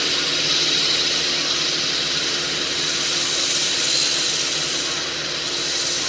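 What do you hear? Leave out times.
Farm tractor engine running steadily in the distance as it works a field.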